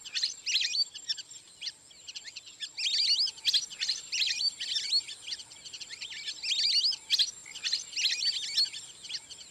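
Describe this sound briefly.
A flock of lesser whistling ducks calling.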